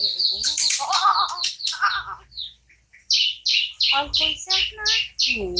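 A bird calling a quick, even series of about ten short, high chirps, roughly three or four a second, starting about halfway through. Before it there are a few sharp clicks and a soft voice.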